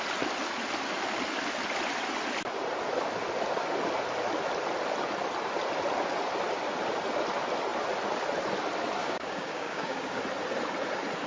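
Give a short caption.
A stream running over rocks: a steady, continuous rush of water whose tone shifts slightly a few times.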